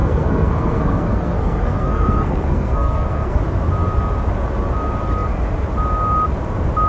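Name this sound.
jet airliner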